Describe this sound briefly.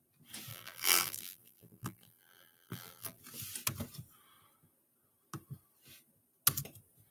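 Scattered clicks, taps and rustling close to the microphone, like hands working at a laptop keyboard.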